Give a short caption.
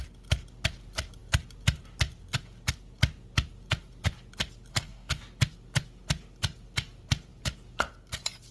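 Wooden pestle pounding long beans in a heavy mortar.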